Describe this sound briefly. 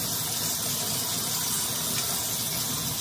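Tap water running steadily into a bathroom sink during face washing.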